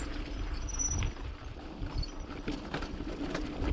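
Mountain bike rolling down a rough gravel dirt track: tyres crunching over loose stones, with a steady low rumble and many sharp clicks and rattles as the bike jolts over bumps.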